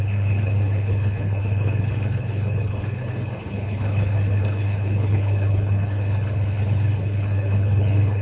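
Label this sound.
elevator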